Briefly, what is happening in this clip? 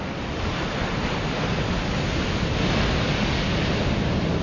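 Sea surf breaking and washing up a sandy beach in rising and falling surges, with wind rumbling on the microphone.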